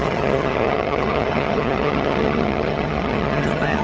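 Automatic car wash working over the car, heard from inside the cabin: a steady rushing noise of water spray and wash machinery on the body and windows.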